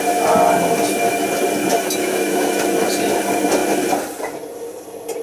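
Tricity Bendix AW1053 washing machine's motor turning the drum through the wash, a steady hum with a faint high whine, which stops about four seconds in at the end of the wash tumble, just before the drain stage.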